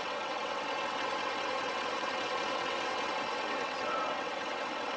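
L5P Duramax 6.6-litre V8 turbodiesel idling steadily, heard up close in the open engine bay.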